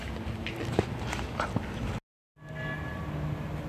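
Outdoor street ambience with scattered clicks and rustle from a handheld phone carried while walking. The sound drops out completely for a moment about halfway through, then returns as a steady low hum with a faint tone.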